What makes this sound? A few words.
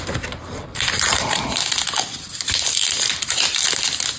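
card pack wrapper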